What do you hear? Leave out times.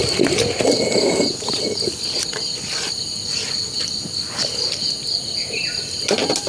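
Insects chirring steadily in the background. Over them come scraping and a few sharp knocks as chutney paste is worked by hand around a stone grinding mortar and scooped out.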